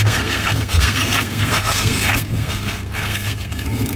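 A rag in a gloved hand wiping the engine's oil filter mounting face clean: faint, irregular rubbing and rustling with a few light scuffs. This is the sealing surface being cleaned before a new filter goes on.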